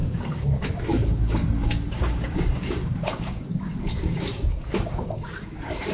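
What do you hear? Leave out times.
Water lapping and knocking against moored boat hulls and the landing, a run of small irregular splashes and clicks over a low wind rumble on the microphone.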